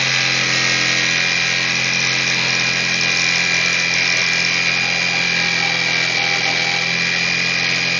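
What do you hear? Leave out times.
Jigsaw cutting a curved hole through a narrowboat's steel roof plate.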